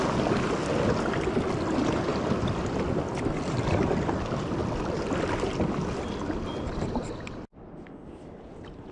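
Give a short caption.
Rushing river water around a kayak, loud and steady.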